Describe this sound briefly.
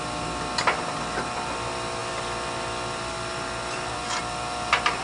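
Steady hum of a biosafety cabinet's blower, with scattered clicks and taps of plastic labware and an electric pipette being handled.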